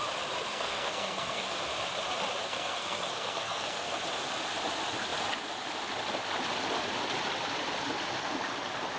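Small waterfall pouring over a boulder and splashing into a shallow stone basin: a steady, loud rush of falling water, a little duller from about halfway through.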